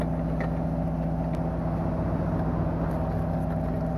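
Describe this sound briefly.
Metal clanks and knocks as a truck's steel wheel is handled onto the hub studs.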